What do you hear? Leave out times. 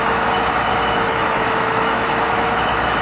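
International DT466 inline-six turbo diesel of a truck running steadily, with a steady whine over it.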